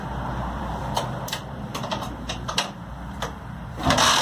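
Sachs 175 cc two-stroke motorcycle engine running at idle: a steady low rumble with irregular sharp ticks or pops, and a short, louder rush of noise about four seconds in.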